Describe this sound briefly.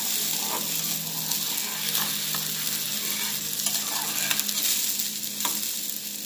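Beaten egg with chopped onion leaves sizzling in hot oil in a frying pan, with a metal spatula scraping and pushing the egg around the pan now and then.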